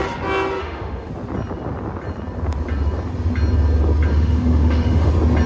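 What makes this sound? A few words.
freight train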